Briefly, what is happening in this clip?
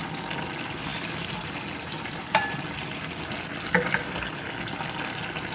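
Fish and vegetable soup simmering in a stainless steel pot with a steady bubbling hiss.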